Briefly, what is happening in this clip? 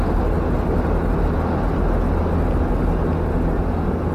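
Steady road and engine noise of a car, heard from inside its cabin.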